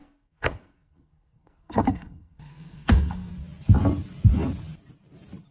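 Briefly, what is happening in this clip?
Seafood being handled and cut: shells clinking and clattering in a steel tray, a knife cracking and scraping through a lobster's shell on a cutting board, in a series of sharp knocks and scrapes.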